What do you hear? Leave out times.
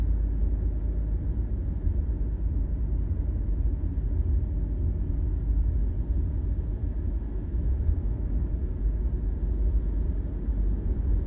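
Steady low rumble of road and engine noise inside a car's cabin, cruising at highway speed.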